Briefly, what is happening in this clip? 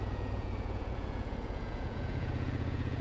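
Triumph Scrambler 900's parallel-twin engine running under way on the road.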